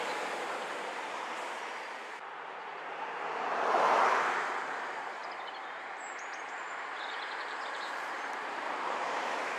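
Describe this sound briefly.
Buses and cars driving past one after another, each passing swelling and fading.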